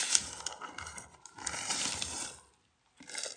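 Potting soil being scooped and poured into a plastic planter with a plastic scoop, gritty rustling against plastic, in two pours of about a second and a half each; it goes quiet near the end.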